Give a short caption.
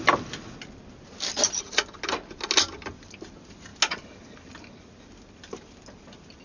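Metal clinks, knocks and rattles from unclamping a workpiece from a lathe angle plate: the clamp bar, nuts and threaded rods are handled, and the acetal block is lifted off.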